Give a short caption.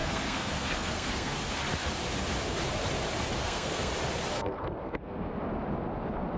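Waterfall pouring and splashing, heard from right beside the falling water as a loud, steady rush. Its brightness changes abruptly a few times.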